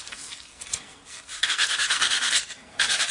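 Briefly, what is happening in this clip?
Gloved hands rubbing a revolver's grip panel in repeated strokes.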